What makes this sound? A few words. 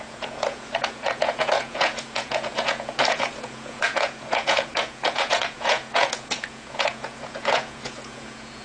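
dispenser cap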